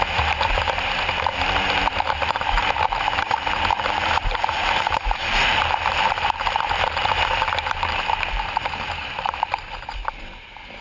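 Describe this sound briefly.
Motocross bike engine heard onboard at race pace, running hard under throttle.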